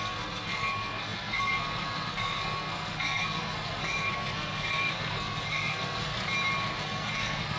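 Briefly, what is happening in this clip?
Several MTA diesel switcher locomotives running as they slowly lead a long train, a steady low engine sound.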